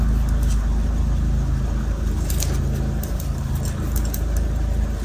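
Steady low background hum, with a few faint light ticks.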